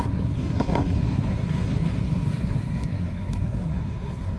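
A heavy cleaver chops into a young green coconut's husk on a wooden board, striking about three times in the first second. A steady low motor rumble runs underneath throughout.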